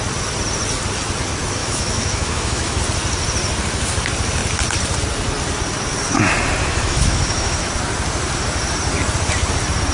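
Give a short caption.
Insects calling in the background.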